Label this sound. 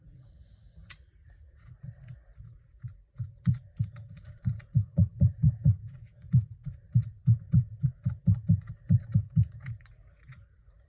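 hand tapping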